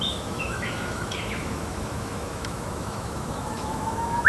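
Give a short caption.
Small songbirds chirping and calling in many short, quick notes over a steady low background rumble.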